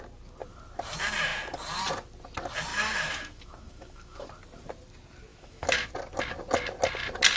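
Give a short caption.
Small electric motors and gears of a model Mi-Jack crane whirring in short stretches as it moves and lifts trailers onto flatcars, with many clicks and knocks between runs.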